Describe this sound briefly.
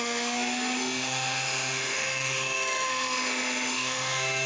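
Electric benchtop thickness planer running with a steady whine.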